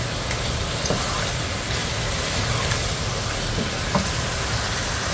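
Diced turnips frying in oil in a nonstick pan, sizzling with a steady hiss, as a spoon stirs the mixture with a few light scrapes and taps.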